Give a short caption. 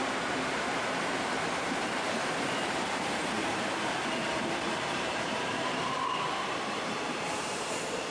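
Taiwan Railways EMU600-series electric multiple unit (EMU605) departing a station and running past.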